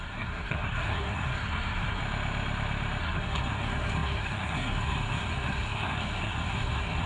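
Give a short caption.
Diesel engines of a rice combine harvester and farm tractor running steadily at idle.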